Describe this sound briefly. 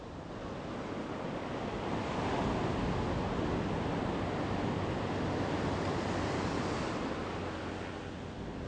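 Ocean surf breaking and washing up a sandy beach, with some wind buffeting the microphone.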